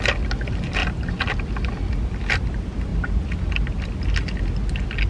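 Iced matcha latte poured from one plastic cup into another cup packed with ice, the ice cubes giving scattered small clicks and crackles as the drink runs over them, above a low steady rumble.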